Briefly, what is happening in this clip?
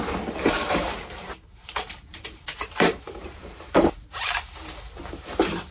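Handling noises of clothing and a cloth tote bag, rustling with a few sharp clicks.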